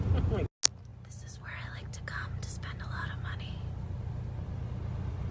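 Steady car-cabin hum from the engine and tyres while driving, cut off briefly by a dropout and a sharp click about half a second in, then going on more quietly, with faint whispered voices over it.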